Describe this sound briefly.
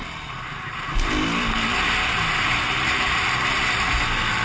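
KTM EXC-F 250 four-stroke single-cylinder dirt bike engine, heard from the rider's helmet camera, revving up and down over and over as the bike is ridden hard around a motocross track.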